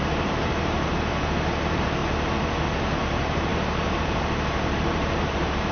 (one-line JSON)
{"title": "Vytauto pr., Kaunas, Lithuania - Large noisy device", "date": "2021-05-06 09:08:00", "description": "A close-up recording of some kind of large air pump (or maybe generator, or other kind) device. Recorded with ZOOM H5.", "latitude": "54.89", "longitude": "23.93", "altitude": "30", "timezone": "Europe/Vilnius"}